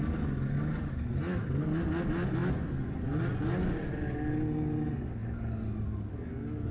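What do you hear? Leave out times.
Two-stroke engine of a Polaris XC SP 600 snowmobile riding off under throttle. Its pitch rises and falls several times.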